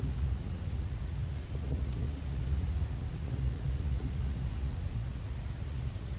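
Dark ambient soundtrack made of a steady, deep rumble like distant thunder, with a few faint clicks over it.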